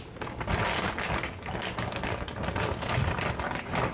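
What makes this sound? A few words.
plastic bag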